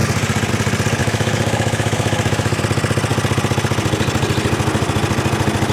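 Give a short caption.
Petrol engine of a 1930s Dennis Z-type cylinder lawn mower running steadily while the mower is driven across the lawn, with a fast, even firing beat.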